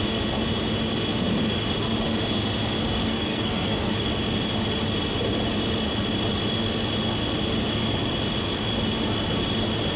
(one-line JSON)
{"title": "berlin, hermannplatz: warenhaus, kühlung - the city, the country & me: refrigeration & moving staircase at karstadt department store", "date": "2008-05-30 10:00:00", "description": "the city, the country & me: may 13, 2008", "latitude": "52.49", "longitude": "13.42", "altitude": "43", "timezone": "Europe/Berlin"}